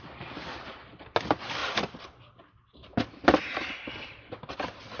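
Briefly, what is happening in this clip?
Irregular knocks, clatter and shuffling of someone moving about and handling objects and cords.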